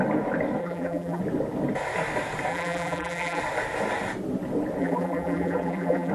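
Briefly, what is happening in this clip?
Muffled underwater water sound of a swimmer in a pool, with bubbling.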